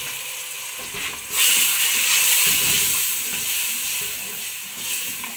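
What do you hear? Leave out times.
Water poured into a pot of frying onion-tomato masala, hissing and sizzling as it hits the hot oil.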